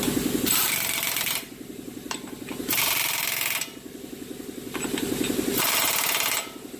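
Impact gun run in three short bursts, each under a second, driving the CV axle nut onto the front hub: snugging the nut down lightly before it is torqued by hand. A quieter steady low pulsing runs underneath between the bursts.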